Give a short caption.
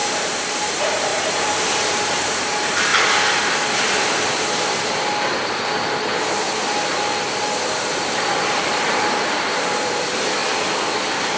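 Slaughter-line machinery running: a steady mechanical din with a few held squealing tones, the sound of metal rolling on rail, typical of an overhead conveyor.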